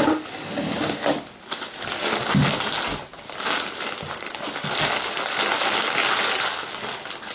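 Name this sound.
packaging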